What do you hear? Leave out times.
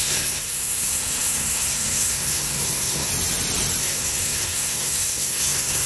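DeVilbiss spray gun with a 1.4 mm tip hissing steadily as it sprays single-stage paint.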